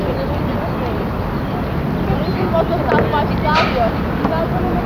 Soundscapes > Urban
070 PEDROINESBRIDGE FARAWAY-TRAFFIC PEOPLE CONSTRUCTION-NOISES
Sounds recorded between Jardim Botânico and Convento de São Francisco (Coimbra, Portugal, 2018). Recorded with Zoom H4n mk1, using either built-in mics, Røde shotgun (I forgot which model...) and different hydrophones built by Henrique Fernandes from Sonoscopia.